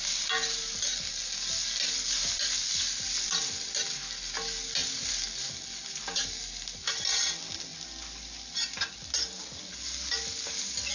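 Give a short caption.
Aromatic leaves and roots sizzling in hot oil in a stainless steel wok, with a metal ladle scraping and clinking against the pan as they are stirred.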